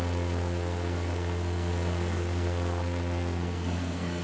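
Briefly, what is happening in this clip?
Embraer EMB-120 Brasilia's turboprop engine and propeller heard from inside the cabin during the climb after takeoff.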